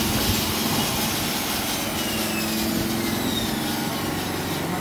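An engine running steadily: a continuous drone with a low hum that holds an even level throughout.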